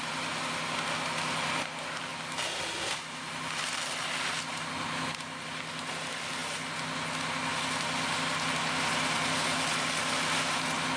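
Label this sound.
fire engine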